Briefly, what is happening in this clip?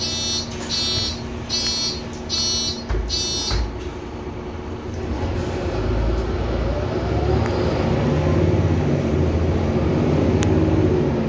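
Door-warning beeps of a Mercedes-Benz Citaro C2 city bus, heard from inside the passenger cabin.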